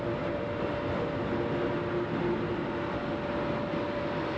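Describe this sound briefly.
Preserved vintage railway vehicle running along the track with a steady rolling noise and a faint steady whine.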